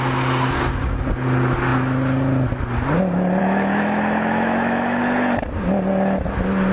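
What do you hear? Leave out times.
Stage 4 tuned Ford Focus RS with a BullX exhaust, its turbocharged engine and exhaust heard on board at speed over a steady rush of road noise.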